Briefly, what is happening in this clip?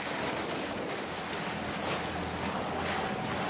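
Tour boat's engine running with a steady low hum, under wind buffeting the microphone and waves splashing against the hull in repeated surges.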